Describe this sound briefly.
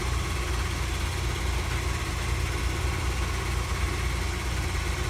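Super 8 film projector running: a steady motor whir with a low hum that stays even throughout.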